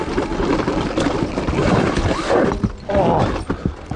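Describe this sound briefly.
Sur-Ron electric dirt bike climbing over rocks: tyres crunching and scraping on loose stone, with many knocks and rattles from the bike.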